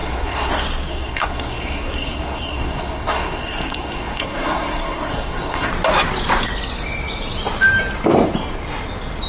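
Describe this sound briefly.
Metal spoon clinking and knocking against a stainless steel roasting tray of roast lamb.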